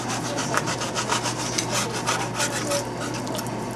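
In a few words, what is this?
kitchen knife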